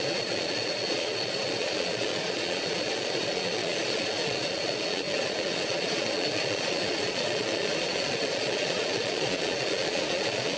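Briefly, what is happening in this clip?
MiG-15's turbojet engine running steadily in flight, heard from inside the cockpit: an even rush of engine and air noise with a steady high whine.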